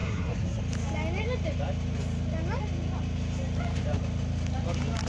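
Steady low hum of an idling safari bus engine, with scattered chatter of passengers over it.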